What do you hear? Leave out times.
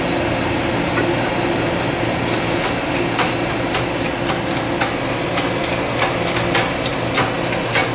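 Hand-pumped hydraulic jack of a shop press being worked.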